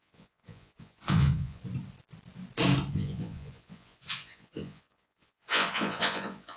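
Plastic K'nex rods and connectors clicking and snapping together as they are fitted by hand. There are two sharp snaps about one and a half and two and a half seconds in, and a spell of clattering clicks near the end.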